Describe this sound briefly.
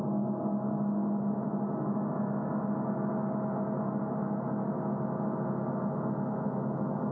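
Large 60-inch symphonic gong sounding in a continuous, sustained wash of many overlapping tones, strongest low in pitch, with no separate strikes standing out and the sound swelling and easing slowly.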